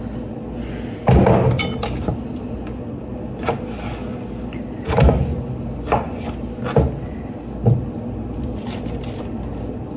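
Knife cutting strawberries into small pieces on a cutting board: about seven irregular knocks, the loudest about a second in and again halfway through.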